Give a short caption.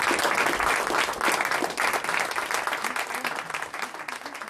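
Audience applauding, the clapping fading gradually away.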